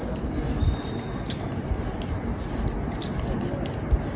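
Knitting needles clicking faintly and irregularly against each other as purl stitches are worked, with a soft rustle of wool.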